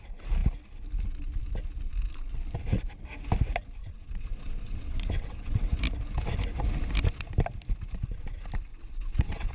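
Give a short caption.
Mountain bike descending a rocky trail: tyres crunching over loose stones, with frequent sharp knocks and rattles from the chain and frame over the bumps, under a heavy rumble of wind and rough riding on the camera microphone.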